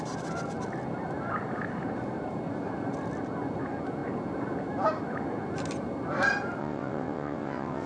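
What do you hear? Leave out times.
Outdoor ambience over a steady hiss, broken by four short bird calls.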